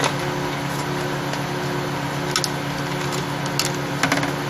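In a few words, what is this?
clicks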